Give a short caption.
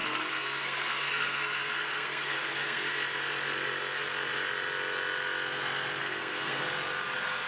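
DeWalt jigsaw with a coarse-toothed blade cutting a curve through plywood. The motor holds a steady speed, with a high whine over the noise of the blade chewing through the wood.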